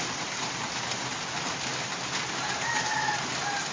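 Steady rain falling, with a faint rooster crow lasting about a second and a half, a little past halfway through.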